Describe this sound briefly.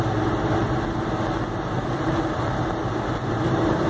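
Car engine and road noise heard inside the cabin while the car slows from about 100 to 50 km/h, the engine speed easing from about 2000 to 1000 rpm.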